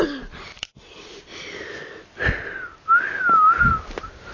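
A person whistling a short wavering run of notes that rises and falls in pitch, starting about two and a half seconds in.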